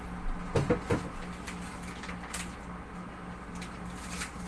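A sheet of frosted privacy window film rustling and crackling as it is handled, with a cluster of crinkles about a second in and scattered ticks after. A steady low hum runs underneath.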